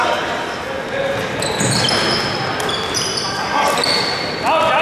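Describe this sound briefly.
A basketball bouncing on a hardwood gym floor during play.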